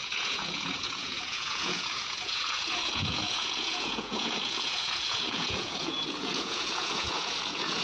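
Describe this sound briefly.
Jet of water from a garden hose spraying and splattering steadily against a concrete wall and the dirt ground, with a few brief thumps.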